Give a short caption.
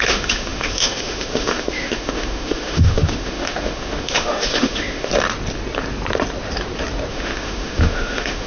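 Close-miked chewing and biting of curried meat and puri eaten by hand, with irregular sharp mouth clicks and smacks.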